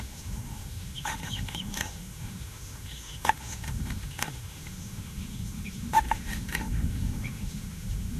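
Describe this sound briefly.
Kitchen knife chopping moringa drumstick pods on a wooden cutting board.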